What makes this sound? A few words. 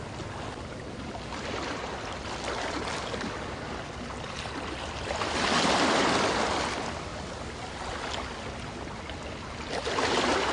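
sea waves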